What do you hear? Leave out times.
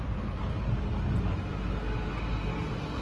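Steady low rumble of a heavy vehicle's engine running.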